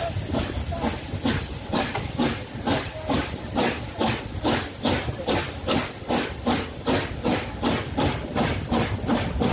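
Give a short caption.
USATC S160 2-8-0 steam locomotive 5820 working a train, heard from a coach behind it.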